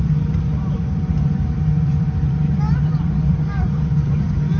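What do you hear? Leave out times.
Cabin noise inside a Boeing 787-10 airliner taxiing: a steady low drone from the idling engines and cabin air, with a few faint steady whining tones above it. Faint voices are heard a few times.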